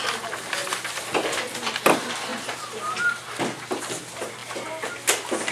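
Classroom background of students' low chatter and paper rustling as packets and sheets are handled, with a few sharp knocks, the loudest about one and a half seconds in and another near the end.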